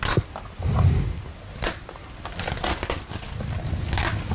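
Clear plastic shrink-wrap being torn and peeled off a sealed trading-card box: faint crinkling and crackling in short snaps, the sharpest a little under two seconds in and again about four seconds in.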